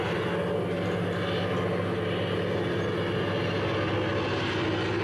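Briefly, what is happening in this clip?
Propeller-driven aircraft engine running steadily with a deep, even hum.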